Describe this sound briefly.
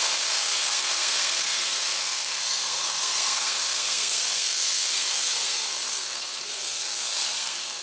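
Loud sizzling hiss as water is poured onto semolina roasted in hot ghee in a stainless steel pan.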